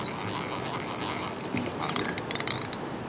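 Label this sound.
fly tying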